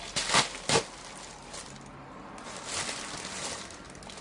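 Plastic shipping mailer and its packaging being torn open and crinkled by hand: sharp rips about half a second and a second in, then a softer rustle.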